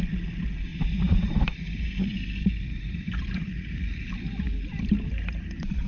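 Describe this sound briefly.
Muffled underwater sound: a steady low rumble of moving water with scattered clicks and knocks as a snorkeler digs by hand in the sandy bottom.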